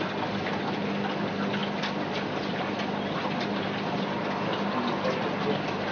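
Water splashing and trickling steadily into aquarium tanks from the filter returns, with many small drips over it and a low steady hum underneath.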